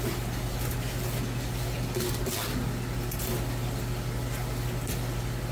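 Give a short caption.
A long knife and gloved hands working a flatfish fillet on a cutting board.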